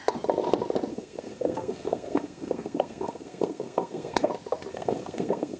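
Chunks of raw chopped pumpkin dropped by the handful into a roaster oven pan, a fast, irregular run of small knocks and clatters.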